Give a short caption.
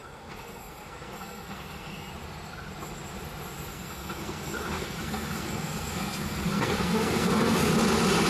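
Passenger train approaching, its diesel-electric locomotive's engine growing steadily louder.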